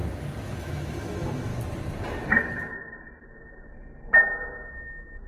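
Two sharp metallic clinks from the pendulum impact rig of a steel-framed glass flood barrier, the second louder, each followed by a clear ringing note that hangs on.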